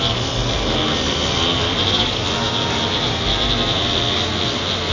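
Insects droning steadily in one high, constant band, with a low rumble underneath.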